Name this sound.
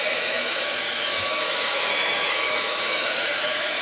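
hair dryer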